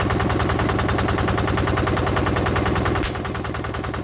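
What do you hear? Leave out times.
Road roller's engine running steadily as the steel drum creeps forward over water balloons.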